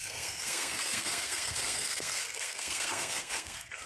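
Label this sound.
water splashing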